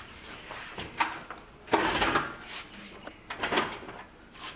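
Irregular clunks, knocks and scrapes as an engine hanging from a shop crane's chain is shoved and shifted around in the engine bay, the longest scrape about two seconds in.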